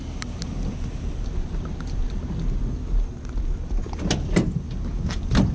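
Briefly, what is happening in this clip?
Rattles and knocks of a child's bicycle being wheeled and handled, a handful of sharp irregular clanks over a steady low rumble.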